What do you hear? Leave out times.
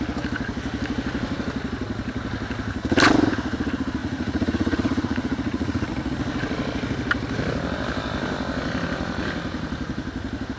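Kawasaki KLR dual-sport motorcycle's single-cylinder engine running at steady, low trail revs as the bike picks its way over rough ground.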